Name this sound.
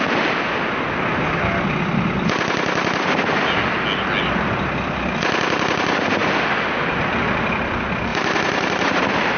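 machine gun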